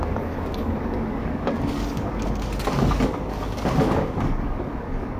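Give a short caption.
Road traffic.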